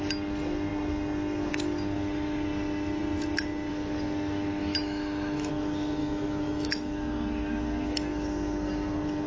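Zippo lighter lid clicking open and shut during flip tricks: about six sharp clicks at irregular intervals, over a steady hum.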